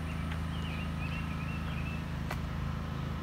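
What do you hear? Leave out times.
Small birds chirping in short, repeated bursts over a steady low hum.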